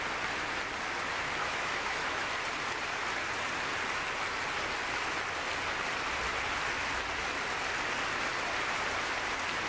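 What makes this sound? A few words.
audience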